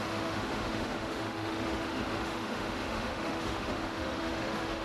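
A large John Deere diesel tractor running steadily with its round baler hitched, a loud even engine noise with a steady hum through it.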